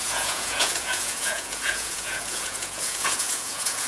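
American bully puppies giving a string of short, high-pitched cries, over the crunch of paws and feet on gravel.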